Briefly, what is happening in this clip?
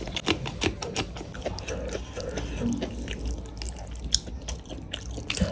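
Close-up chewing and biting of a mouthful of rice and fish curry eaten by hand, with many small wet clicks and smacks throughout.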